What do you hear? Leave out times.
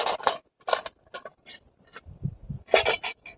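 Steel saucepan and cookware being handled: a run of short clinks and scrapes.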